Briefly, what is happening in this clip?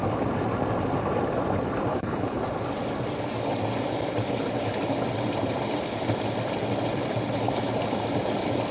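Steady rushing background noise that stays at one level throughout.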